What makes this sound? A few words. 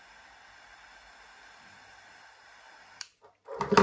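torch lighter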